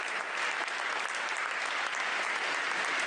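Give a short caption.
Concert audience applauding.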